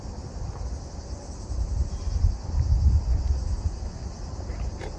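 Steady high-pitched chorus of insects chirping in dry summer scrubland, over a low uneven rumble of wind on the microphone.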